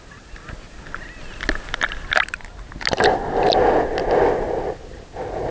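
Seawater splashing and sloshing against a waterproof action camera at the surface, with several sharp clicks and knocks, then a muffled wash as the camera goes under the water.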